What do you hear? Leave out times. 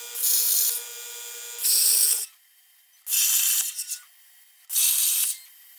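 PrimeWeld Cut60 plasma torch on a CNC table cutting quarter-inch steel plate.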